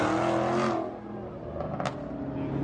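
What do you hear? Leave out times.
Car engines under hard acceleration.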